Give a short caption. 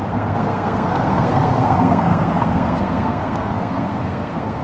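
Road traffic: cars passing one after another, each swelling and fading.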